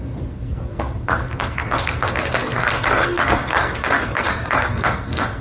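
Audience applauding in an auditorium, starting about a second in and dying away near the end.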